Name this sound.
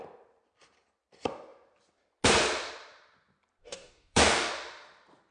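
nail gun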